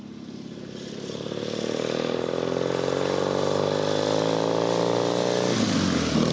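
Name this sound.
motorcycle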